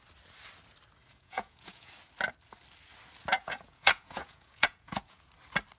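Handling and scrubbing noise. About one and a half seconds in, a run of about a dozen sharp, irregular clicks and knocks begins, as a hand scrubs degreaser-softened, caked-on grease off a part with a microfiber cloth while holding the phone.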